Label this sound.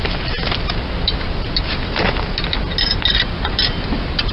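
hand tools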